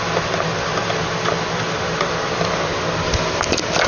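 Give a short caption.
Light clicks and taps of hands handling the plastic parts of an opened headlight assembly, scattered.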